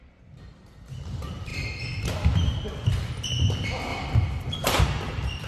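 Badminton doubles rally on a wooden sports floor: court shoes squeaking in short high chirps, feet thudding, and rackets striking the shuttlecock, the loudest strike a sharp crack about five seconds in. Quiet for about the first second before the play picks up.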